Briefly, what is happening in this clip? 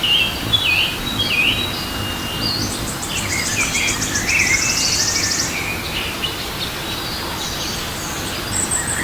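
Recorded forest-and-birdsong ambience from a relaxation sound app: many birds chirping and whistling over a soft steady background hiss.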